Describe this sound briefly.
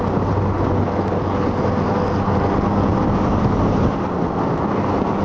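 Audi TT engine heard from inside the cabin at speed on a circuit.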